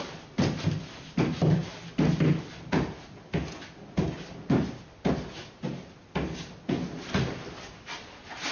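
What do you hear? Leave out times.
Block pasting brush spreading paste over a length of wallpaper on a wooden pasting table: repeated short brushing strokes and rubs.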